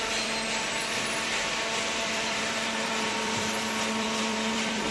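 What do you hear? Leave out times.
Running horizontal cardboard baler and its feed conveyor: a steady machine hum with a constant low drone and no breaks.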